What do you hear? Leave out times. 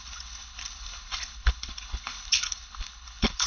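Close-miked chewing of snow crab meat, mixed with small cracks and snaps of crab shell being broken apart by hand.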